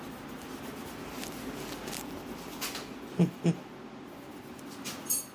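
Fingers rubbing and scrunching through hair during a head massage, a fine crackly rustle. About three seconds in, two short, loud pitched sounds come a quarter of a second apart, like calls or yelps.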